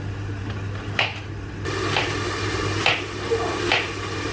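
Kitchen knife slicing garlic and courgette on a wooden chopping board: five sharp knocks of the blade on the board, roughly a second apart, over a steady low hum.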